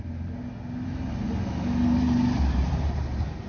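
A motor vehicle's engine passing by, swelling to a peak about halfway through and then fading.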